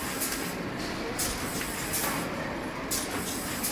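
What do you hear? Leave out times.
An eight-station rotary bag-feeding pouch packing machine running.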